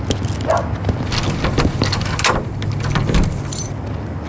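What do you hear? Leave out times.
A bunch of keys jangling and clicking in a door lock.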